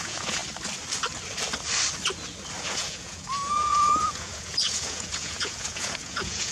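A young macaque's thin, whistle-like coo about three seconds in, held about a second. Scattered rustles and clicks of dry leaf litter run around it, and a sharp brief squeak follows just after the coo and is the loudest sound.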